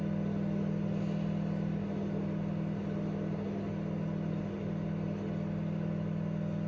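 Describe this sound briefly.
La Marzocco espresso machine's pump running as an espresso shot is pulled, a steady low hum throughout.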